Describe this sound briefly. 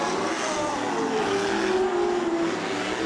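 Racing powerboat engine running at high revs.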